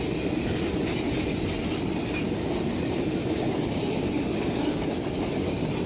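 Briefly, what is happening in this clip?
Freight cars of a long train rolling past at close range: a steady rumble of steel wheels on rail, with sharp clacks as the wheels cross rail joints.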